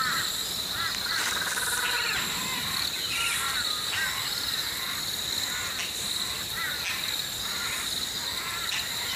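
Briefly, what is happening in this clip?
Morning birdsong: various birds calling in short chirps and phrases, over a steady high insect trill.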